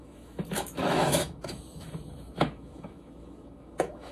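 Glass canning jars and their metal lids and rings being handled on a glass cooktop: a short rasping scrape about a second in, with light knocks and clinks scattered through the rest.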